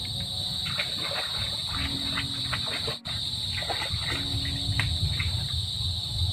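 Steady high-pitched drone of insects, with low sloshing of water as someone wades through a shallow creek. The sound drops out for an instant about halfway through.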